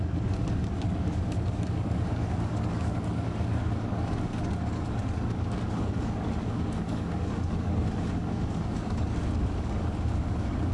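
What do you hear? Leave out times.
Diesel engine of a TU7 narrow-gauge locomotive running steadily under way, heard from inside the cab as a loud, even drone.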